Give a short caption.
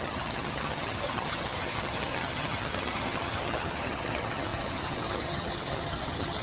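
Wind on the microphone.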